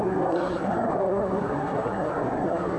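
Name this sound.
jet airliner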